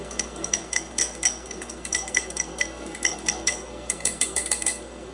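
A utensil stirring melted butter and brown sugar together in a small dish: rapid, irregular clinks against the side of the dish, each ringing briefly.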